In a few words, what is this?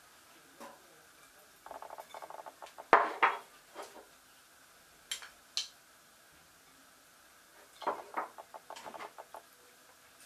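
food mixing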